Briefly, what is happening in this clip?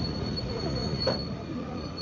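Passenger train's steel wheels squealing as the coach rolls through curving track and points, with a steady high squeal over the rumble of the running gear and a few sharp clanks.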